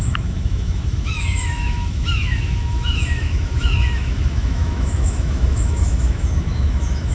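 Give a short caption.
Outdoor ambience with a steady low rumble.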